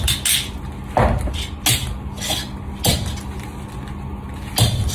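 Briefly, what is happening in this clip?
Stiletto heels on a tile floor stepping on and crushing small toy cars: a run of sharp, irregular clicks and cracks with short pauses between them.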